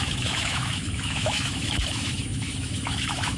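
Muddy puddle water lightly sloshing and trickling, with small splashes, and one sharp thump about one and a half seconds in.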